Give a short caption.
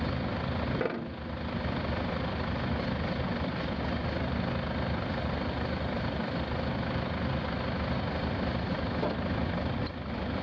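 John Deere 6300 tractor's four-cylinder diesel engine running steadily.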